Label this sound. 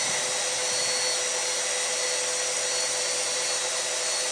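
machine tool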